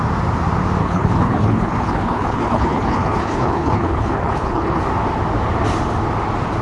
Sandbank on Rio Grande at Central Avenue. Recorded on Tascam DR-100MKII; Fade in/out 10 seconds Audacity, all other sound unedited.